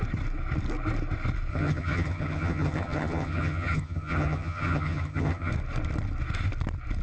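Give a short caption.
Snowboard sliding over snow, picked up by a camera mounted on the board: the base scraping across the snow, with wind on the microphone.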